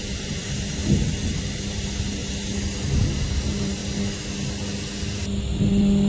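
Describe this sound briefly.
Argon-shielded TIG welding arc on a stainless steel pipe, a steady soft hiss with a low hum.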